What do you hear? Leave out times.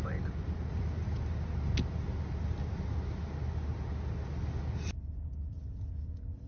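Road noise inside a moving car: a steady low rumble of engine and tyres.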